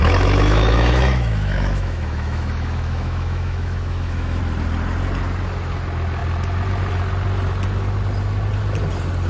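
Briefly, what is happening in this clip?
Bulldozer's diesel engine running hard and steady.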